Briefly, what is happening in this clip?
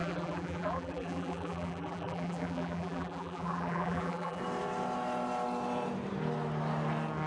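Rallycross cars racing on the circuit, their engines revving hard and dropping back with each gear change and corner, the pitch rising and falling again and again.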